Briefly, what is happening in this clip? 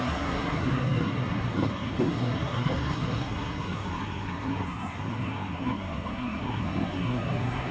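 Sydney Trains Waratah double-deck electric train standing at the platform with its doors open.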